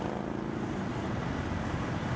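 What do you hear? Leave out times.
A long line of motorcycles passing, many engines running together in a steady drone, with cars and trucks following.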